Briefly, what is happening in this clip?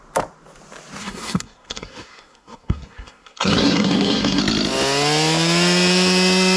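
Scattered wooden knocks, clatters and scraping.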